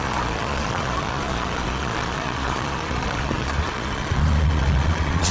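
Ford Ranger Raptor pickup crawling slowly over tree stumps, its engine running at low revs, with a swell of low rumble about four seconds in and a brief sharp click near the end.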